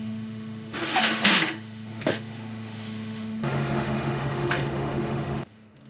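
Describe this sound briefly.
A cordless drill runs in short bursts on a brake caliper's bolts, with metal parts clinking against each other and a metal tub, over a steady low hum.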